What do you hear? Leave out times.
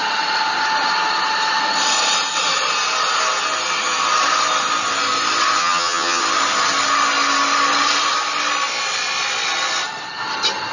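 Electric abrasive cut-off saw grinding through metal: a dense, steady grinding noise with a whine from the spinning wheel.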